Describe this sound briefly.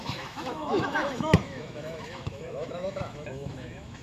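Outdoor volleyball rally.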